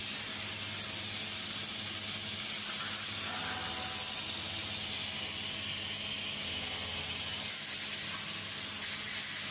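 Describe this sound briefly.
Loud steady hiss of compressed air blowing inside a Mazak VTC-300 C II vertical machining centre.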